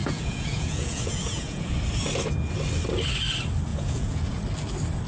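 Micro RC rock crawler's small electric motor and gears whining as it climbs over rocks, rising and falling with the throttle and loudest about two and a half to three and a half seconds in, with a few light knocks of the truck against stone.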